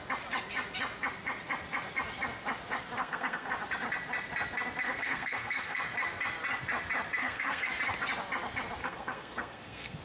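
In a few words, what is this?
bird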